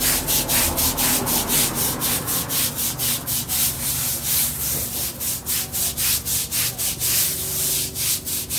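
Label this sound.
scrub brush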